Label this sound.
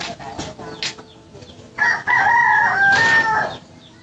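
rooster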